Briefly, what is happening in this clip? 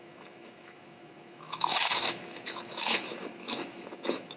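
Close-miked eating: faint wet mouth clicks of chewing.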